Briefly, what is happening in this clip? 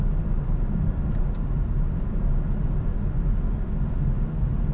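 Lexus LC 500 Convertible cruising steadily with the roof down, heard from the driver's seat: a steady low rumble of wind, tyre and engine noise with no revving.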